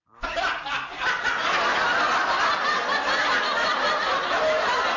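Canned laughter: a crowd laughing, cutting in abruptly about half a second in and staying steadily loud.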